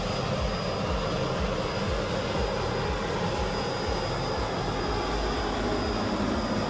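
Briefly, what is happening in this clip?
Jet Cat PHT 3 model turboshaft turbine of a 1:4 scale Hughes 500D RC helicopter running at flight power while it hovers, with a steady high whine over the rush of the rotor.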